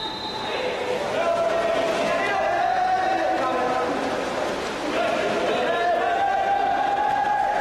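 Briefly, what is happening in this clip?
Indoor pool hall during a water polo game: players' voices calling out and echoing through the hall.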